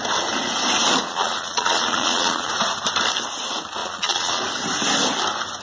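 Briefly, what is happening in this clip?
Wet concrete sloshing and splattering as it is worked into a foundation trench and pile hole, a continuous noisy wash that dips briefly again and again.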